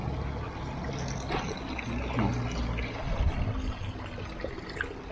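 Water from a stone fountain pouring and trickling steadily into its basin.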